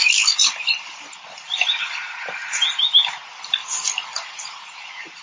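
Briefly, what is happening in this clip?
Small birds chirping in short calls, mixed with scattered sharp clicks and rustles.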